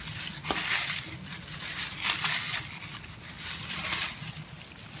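Soft, irregular rustling and crinkling of thin plastic gloves as the hands handle a plate, a few faint rustles a second.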